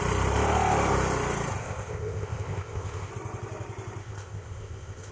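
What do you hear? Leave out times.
Yamaha Ray ZR Street Rally Edition scooter's single-cylinder four-stroke engine, heard close to the exhaust.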